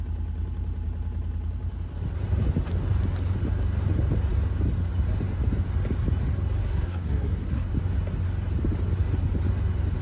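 UTV engine running with a steady low drone; it gets louder about two seconds in, with irregular knocks and rattles.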